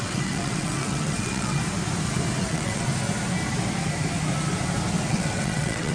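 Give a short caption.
Steady low rumble of outdoor background noise, with faint thin high tones above it.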